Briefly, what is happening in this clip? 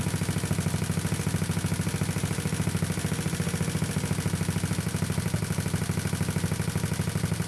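Big-bore GY6 single-cylinder four-stroke scooter engine with a free-flow exhaust idling with a fast, even putter that stays steady while the carburettor's air-fuel screw is turned in half a turn clockwise.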